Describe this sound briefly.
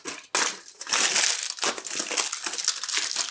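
Aluminium foil crinkling and crumpling in irregular crackly bursts as it is pressed, folded and wrapped by hand into a small cup.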